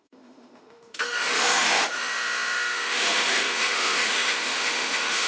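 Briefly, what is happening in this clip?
Pedestal buffing machine running, its large spinning buff wheel rubbing against the finish of a guitar body in repeated passes.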